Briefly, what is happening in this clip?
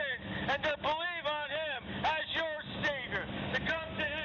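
Passing street traffic, cars and motorcycles, heard from the curb as a steady engine and road noise.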